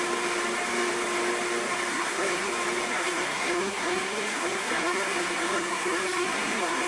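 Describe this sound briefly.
Vitamix blender motor running steadily at high speed, blend-cleaning its container with soapy water.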